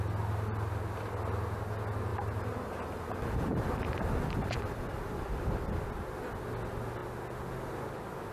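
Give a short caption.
Honey bee swarm buzzing around an open hive box, with a few sharp knocks and rustles as gloved hands shake clusters of bees off a vine into the box.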